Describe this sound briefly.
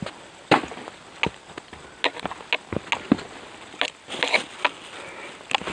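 Footsteps on a rocky stone path.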